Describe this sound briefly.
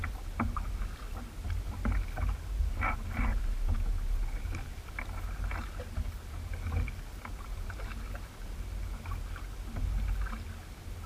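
Kayak paddling on calm water: the blades dip and drip in short, irregular splashes, over a steady low rumble.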